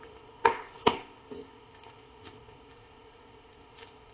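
Close-up eating sounds of a person taking chicken broth with broccoli from a spoon: two loud, short mouth sounds about half a second apart near the start, then faint mouth clicks. A sharp smack comes near the end as she licks her fingers.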